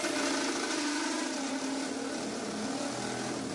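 Handheld power drill running steadily under load, its bit cutting through a car's sheet-metal body panel to widen an antenna hole from 7/8 inch to 1 inch. The motor's whine holds roughly steady, wavering a little in pitch as the bit bites.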